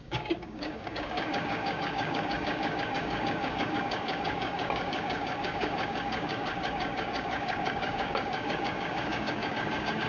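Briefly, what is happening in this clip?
Computerized sewing machine (DX7) running steadily as it top-stitches a pillowcase band.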